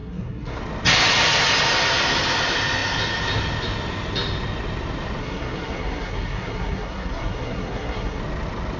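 A sudden loud hiss of compressed air, starting about half a second in and fading slowly over several seconds, as the flatbed trailer's air-suspension lift axle raises its front axle off the ground. A diesel truck engine idles steadily underneath.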